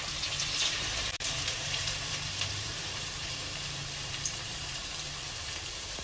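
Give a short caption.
Hot oil sizzling and crackling as potato-and-sago patties (aloo sabudana kababs) are lowered in one at a time for shallow frying on a medium-low flame.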